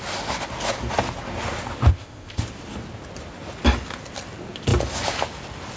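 Vintage paper pages and layered fabric of a thick handmade junk journal rustling as the closed book is handled, with a few soft knocks against the table.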